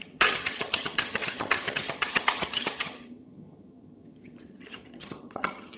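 Oracle cards being shuffled by hand: a rapid, dense run of card clicks and flicks for about three seconds. Near the end come a few light taps as a card is drawn.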